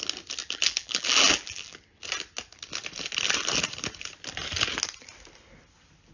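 Foil wrapper of a 2020 Panini Prizm football-card pack crinkling as it is torn open and the cards are slid out. Dense crackling that stops about five seconds in.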